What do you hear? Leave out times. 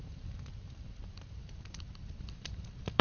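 Wood campfire crackling, with scattered sharp pops over a low steady rush of flame.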